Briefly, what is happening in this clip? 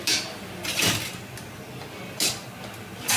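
Metal marking-out tools, a steel rule and a square, clicking and knocking against a perforated metal cable tray as it is set out for cutting: about eight sharp taps, unevenly spaced.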